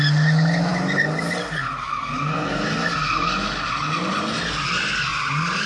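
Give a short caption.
A 1986 coupe doing donuts: its rear tyres squeal continuously while the engine revs in repeated rising and falling surges.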